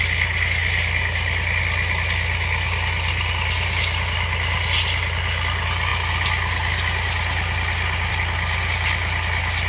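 Engine of an orchard power sprayer running steadily at a constant speed, driving the pump that feeds a spray hose, with an even hiss over a low hum.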